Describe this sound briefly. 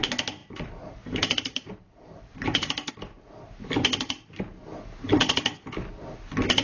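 Ratcheting pipe threader cutting a half-inch BSP thread on an aluminium bar: the pawl clicks in a short burst on each swing of the handle.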